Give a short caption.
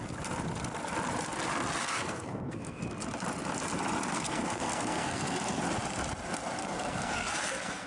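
Power Wheels toy jeep driving on asphalt, its hard plastic wheels making a steady rough grinding rumble on the road surface. The noise drops out briefly a few times.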